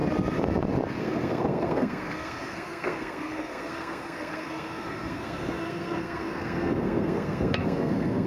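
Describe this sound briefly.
Segway personal transporter's electric drive whining in several steady tones that drift up and down in pitch as its speed changes, over a rough rumble of wind and wheels.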